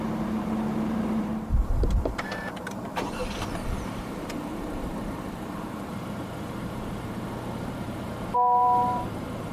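Steady low hum inside a car, then a few low thuds and a run of sharp clicks. About eight seconds in, the 2022 Honda HR-V 1.5 Turbo E's dashboard gives one chime of several tones sounding together as its instrument cluster comes on, fading within about half a second.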